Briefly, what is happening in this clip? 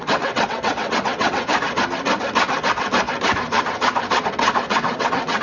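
Peeled horseradish root grated on a metal box grater.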